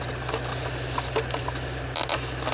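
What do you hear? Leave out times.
Car engine running at low speed, heard inside the cabin.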